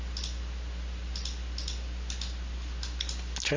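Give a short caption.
Computer mouse clicking: about a dozen faint single clicks spaced irregularly, with a low steady hum underneath.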